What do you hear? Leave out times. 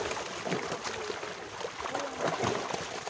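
Big carp thrashing in shallow pond water inside a hauled-in seine net, with repeated irregular splashes.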